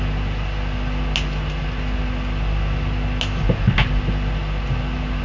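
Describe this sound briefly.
Steady low hum of the workbench.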